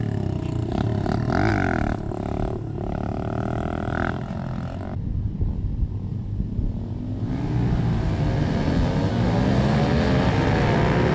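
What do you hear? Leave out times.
Several small mini motorcycles running together on a track, their engines revving up and down as they accelerate and back off through the corners.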